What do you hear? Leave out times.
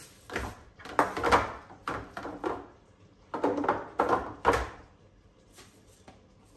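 Plastic storage containers and tins knocking and clattering against the bottom and sides of a pull-out kitchen drawer as it is wiped out and rearranged.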